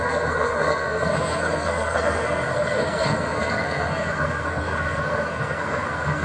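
Komatsu D61EX crawler bulldozer's diesel engine running steadily under load as the blade pushes a pile of rocky soil. It is a little quieter for a couple of seconds past the middle.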